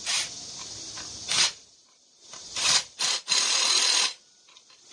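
Cordless drill-driver whirring in a series of short bursts and then two longer runs of under a second each, driving screws into a small four-stroke engine's crankcase.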